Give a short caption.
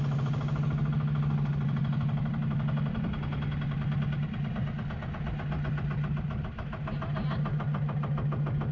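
A small motorised river boat's engine runs loud and steady while the boat travels at speed.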